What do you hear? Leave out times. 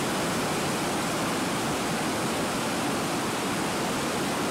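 Water cascading down rock ledges in small falls: a loud, steady rushing.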